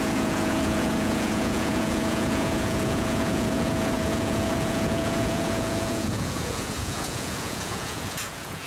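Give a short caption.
Outboard motor of a Real Craft 470 aluminium motorboat running steadily under way.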